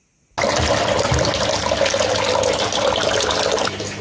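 Samsung Eco Bubble front-loading washing machine washing: water sloshing in the tumbling drum over a steady motor hum, starting suddenly about half a second in and dropping to a quieter level about three seconds later. The machine is running normally again after its drum motor's carbon brushes were replaced to cure a 3E error.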